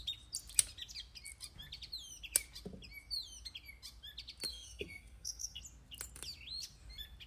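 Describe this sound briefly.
Small birds chirping and singing continuously, with a few sharp snaps scattered through as string beans are broken by hand. The cook says the day-old beans are no longer crisp.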